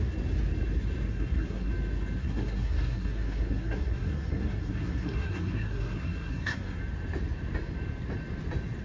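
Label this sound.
freight train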